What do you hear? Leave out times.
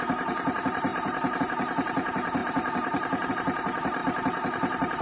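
Small portable high-pressure air compressor running steadily, pumping air through a fill probe into a PCP air rifle's air tube as the tube's pressure builds.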